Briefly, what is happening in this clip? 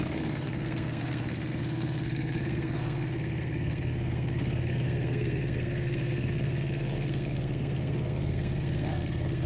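Boat engine running steadily at an even speed, a constant low drone with no change in pitch.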